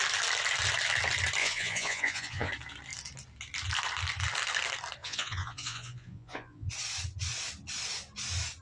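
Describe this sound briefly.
Aerosol spray-paint can being shaken.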